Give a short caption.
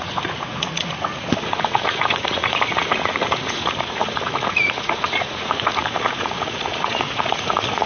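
A pot of vegetables and meat at a rolling boil over a wood fire: a dense, irregular patter of bubbling and popping.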